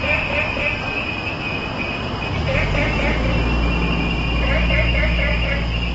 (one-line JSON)
{"title": "TaoMi Li., 綠屋民宿桃米里 - Late at night", "date": "2015-04-28 23:22:00", "description": "Frogs chirping, at the Hostel, Sound of insects, Late at night, In the parking lot\nZoom H2n MS+XY", "latitude": "23.94", "longitude": "120.92", "altitude": "503", "timezone": "Asia/Taipei"}